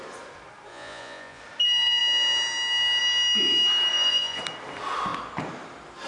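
Gym interval timer's buzzer sounding one long, steady, high-pitched beep of about three seconds, starting abruptly about one and a half seconds in as its countdown reaches zero: the signal that the workout time has run out.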